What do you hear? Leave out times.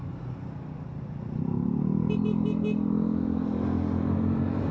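Kymco SZ150 scooter's engine running under way in traffic, its note rising and falling with the throttle.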